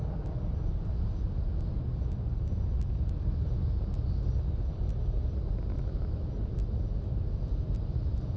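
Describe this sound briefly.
Falcon 9 first stage's nine Merlin 1D engines at full thrust during ascent: a loud, steady, deep rumble with sparse crackle.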